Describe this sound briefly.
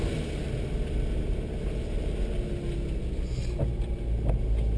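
Vehicle engine running at low speed on a rough dirt track, heard from inside the cab, its pitch rising and falling as the driver works the throttle.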